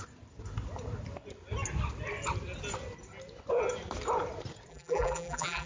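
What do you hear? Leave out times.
A dog barking over and over.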